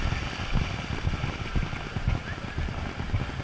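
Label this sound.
footsteps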